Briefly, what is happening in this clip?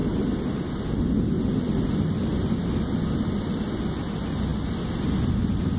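Building thunderstorm: a low rumble of thunder and gusting wind that swells and fades in waves.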